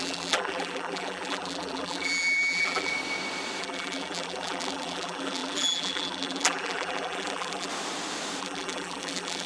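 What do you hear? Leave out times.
Forway WS65 skid steer loader's engine running steadily as the machine drives about and works its bucket.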